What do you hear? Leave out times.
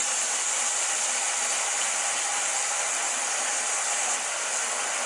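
Water faucet running, a stream of water splashing steadily into a sink.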